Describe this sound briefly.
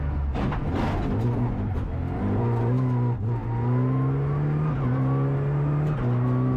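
Renault Clio Rally5's turbocharged three-cylinder engine at full throttle, heard inside the cabin, its pitch climbing through the gears with quick upshifts.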